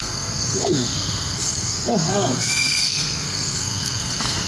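Steady high-pitched insect chorus. Over it come a few short, hoot-like pitched calls, about a second in and again a second later, and a quick run of high chirps about three seconds in.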